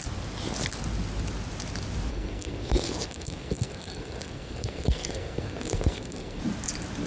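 Metal tweezers working at small plastic model car seats, peeling away a thin clear film. There are scattered soft clicks and crinkles, the sharpest about three seconds and five seconds in.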